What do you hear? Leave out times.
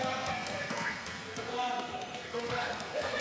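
Basketballs bouncing on a gym floor, with voices talking in the background of a large hall.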